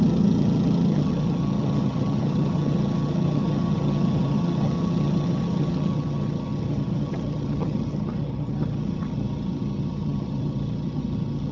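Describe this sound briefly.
An engine idling steadily.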